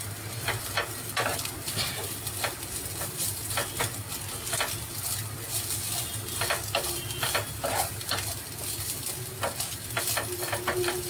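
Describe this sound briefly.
Boiled, shredded chicken sautéing in butter in a metal pan, with a steady sizzle, while a wooden spatula stirs it, knocking and scraping against the pan at irregular moments.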